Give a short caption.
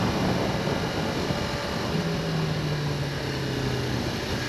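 Sport motorcycle's engine heard from onboard.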